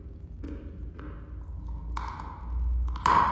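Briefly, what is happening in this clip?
Dry chalk being chewed close up: crunches in a steady chewing rhythm.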